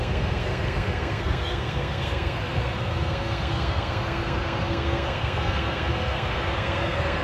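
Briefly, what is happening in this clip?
Airliner jet engines heard from a distance: a steady low rumble with a faint held tone, even in level throughout.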